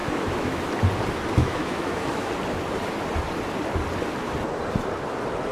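Steady rushing of a small river flowing through a wooded glen, with a few soft low thumps.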